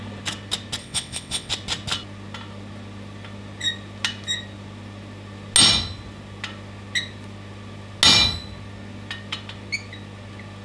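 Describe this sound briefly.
Hammer blows on a ball-ended punch driven into the red-hot end of a steel bar, sinking the rounded dimple of a cat-eye stamp.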